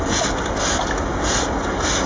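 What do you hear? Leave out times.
Trigger hand sprayer misting lactic acid onto a comb of honeybees against varroa mites.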